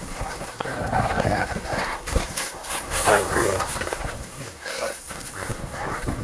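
Livestock guardian dogs snarling and growling as they play-fight, in short rough bouts about once a second, over a low rumble.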